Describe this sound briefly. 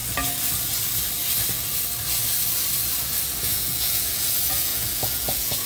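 Garlic, pepper and green seasoning sizzling in hot oil in a stainless steel frying pan while a wooden spoon stirs them.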